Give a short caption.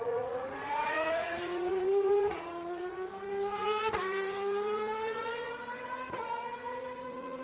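An engine revving up through the gears. Its pitch climbs steadily.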